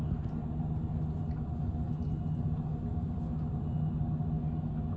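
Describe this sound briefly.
A steady low hum.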